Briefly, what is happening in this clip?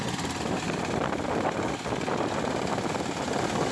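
Kirloskar power tiller's single-cylinder diesel engine running steadily under load as the tiller works through a flooded paddy field, its loudness swelling and easing as it moves.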